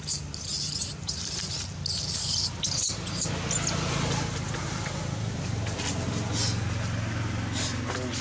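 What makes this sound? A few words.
monkey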